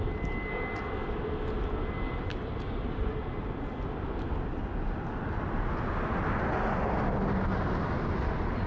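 Low, steady rumble of a distant freight train's diesel locomotives, swelling for a couple of seconds about six and a half seconds in.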